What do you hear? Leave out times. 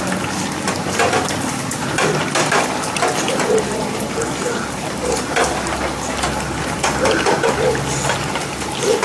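Several cats eating wet food from plastic tubs: scattered clicks and smacks of chewing and of the tubs knocking on asphalt.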